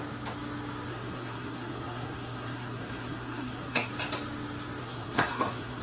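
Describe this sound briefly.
Diced butternut squash and sugar pie pumpkin sizzling in brown butter and onions in a hot sauté pan. A few sharp clinks and scrapes of the bowl and utensils against the pan are heard.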